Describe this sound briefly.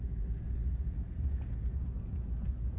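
Steady low road and engine rumble of a moving car heard from inside the cabin.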